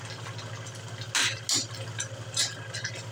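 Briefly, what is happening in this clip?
Coconut-milk stew simmering in an aluminium wok, faint bubbling and popping over a steady low hum.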